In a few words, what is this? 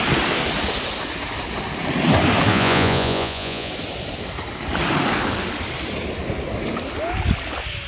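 sea waves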